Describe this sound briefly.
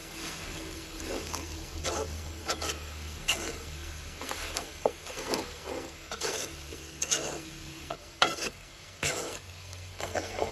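A ladle stirring and turning chopped winged beans and jackfruit seeds in a wide metal pan: irregular scrapes and knocks of the ladle against the metal.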